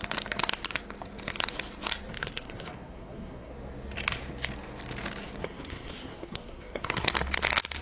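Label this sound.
stickers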